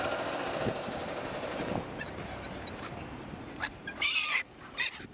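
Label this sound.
gull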